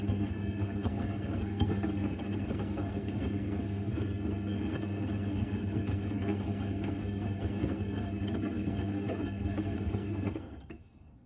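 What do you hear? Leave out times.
Electrolux EWC1050 front-loading washing machine tumbling a load of towels in its main 90 °C cotton wash: a steady motor hum with the churning clatter of the wet laundry.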